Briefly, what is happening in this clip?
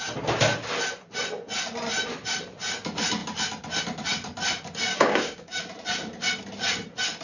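Metal scraping and clicking as a screwdriver works the shaft and screws inside a cast-iron sewing machine head.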